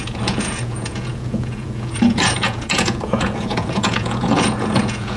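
Irregular light clicks and scrapes of a bidet water hose's coupling nut being hand-threaded onto a chrome T-valve, the clicks coming more often from about two seconds in.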